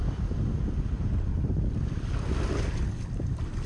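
Heavy wind buffeting the microphone, a steady low rumble, over shallow surf washing around the legs. A brief knock comes just before the end.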